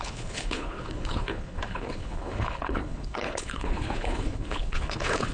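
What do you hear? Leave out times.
Close-miked chewing of food: many short, crisp clicks and mouth smacks as a mouthful is eaten.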